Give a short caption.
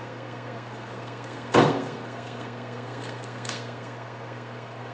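Knocks from handling a wooden cabinet door and its hinge hardware.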